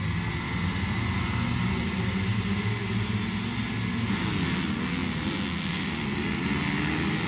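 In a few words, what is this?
dirt bike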